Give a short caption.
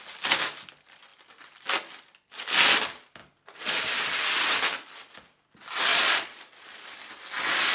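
Thin plastic perforated release film being peeled by hand off tacky carbon fibre prepreg and crumpled. It makes a series of irregular rustling, crinkling bursts.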